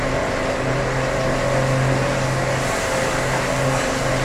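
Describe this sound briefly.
A steady low mechanical hum over a constant hiss, unchanging throughout.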